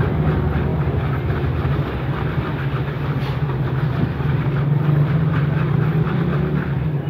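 Hand-shaking of a cloth-wrapped zip-lock bag of crushed ice and salt around the ice cream mix, giving a fast, even rattle over a steady low hum.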